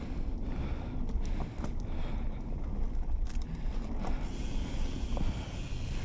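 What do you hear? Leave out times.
Riding noise from a Propain Tyee full-suspension mountain bike descending a dirt and gravel trail: wind buffeting the camera microphone, tyres rolling over the ground, and frequent knocks and rattles from the bike over bumps.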